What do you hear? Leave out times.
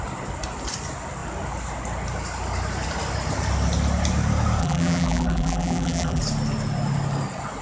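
Satin ribbon being handled and folded by hand: light scattered crinkles and clicks over a steady background hiss with a thin high whine.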